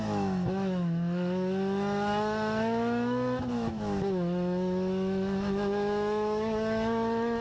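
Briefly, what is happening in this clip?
Toyota AE86 Trueno's engine heard from inside the cabin.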